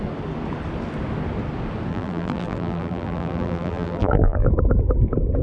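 Wind on the microphone over shallow surf at the water's edge. About three and a half seconds in, the microphone goes under the water: the sound turns suddenly muffled and heavier in the low end, with many small clicks and gurgles of water and bubbles.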